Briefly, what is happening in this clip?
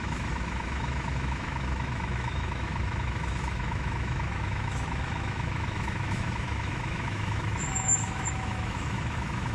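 Scania G440 tractor unit's diesel engine idling steadily. Another diesel lorry drives past close by.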